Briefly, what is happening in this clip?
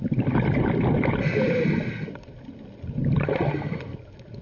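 Scuba regulator breathing heard underwater.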